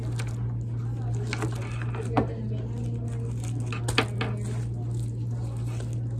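A cord being wiped down by hand, a wipe rubbing and rustling along the cable, with a couple of sharp clicks or taps about two seconds in and again about four seconds in, over a steady low hum.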